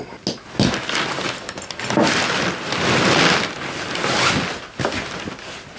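Canvas backpack being opened by hand: a few sharp clicks as its flap fastenings are undone, then rustling and swishing fabric as a sleeping-bag stuff sack is pulled out of it.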